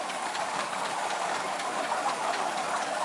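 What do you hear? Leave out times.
7¼-inch gauge miniature steam train on the move: its wheels run on the rails and the locomotive's steam hisses steadily, getting slightly louder.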